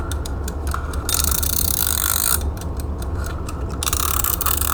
Sound effects > Objects / House appliances
CLOCKMech-Blue Snowball Microphone, MCU Timer, Winding, Bell Ringing Nicholas Judy TDC
A timer winding, then bell ringing.
Blue-brand, Blue-Snowball, ring, timer, wind